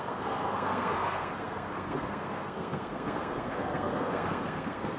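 Ride noise from a moving motorcycle: a steady rush of wind and road noise with the engine running underneath, swelling about a second in as an oncoming dump truck passes.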